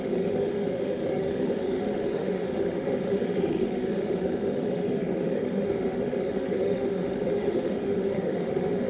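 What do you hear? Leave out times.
Forge running loud and steady, a constant rushing noise with no change, while a steel knife blade heats toward hardening temperature ahead of its quench.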